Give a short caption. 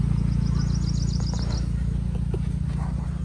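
Outdoor ambience: a steady low hum.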